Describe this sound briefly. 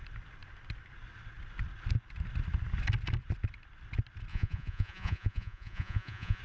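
Giant Trance Advanced full-suspension mountain bike ridden fast over a rocky moorland track: tyres rumbling over stones, with frequent sharp knocks and rattles from the bike as it hits rocks.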